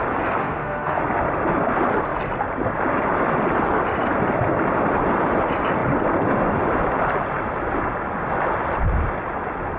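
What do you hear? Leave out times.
Hurricane storm-surge floodwater rushing and sloshing across the ground.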